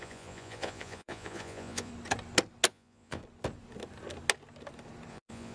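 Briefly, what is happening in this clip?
Plastic door-panel trim around a car's inside door handle being pressed and snapped onto its clip: a series of sharp plastic clicks and snaps.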